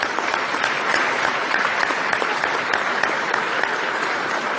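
Audience applauding: a steady wash of clapping, with one person's sharp claps standing out close by, about three a second, until about four seconds in.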